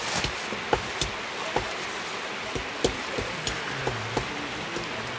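Steady rain, with scattered sharp clicks and taps.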